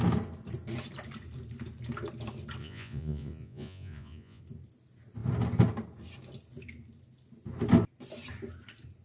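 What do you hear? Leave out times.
Tap water running into a steel pot of figs in a kitchen sink, with hands sloshing and turning the figs. Several sudden louder splashes and knocks are spread through as figs are lifted and dropped back into the water.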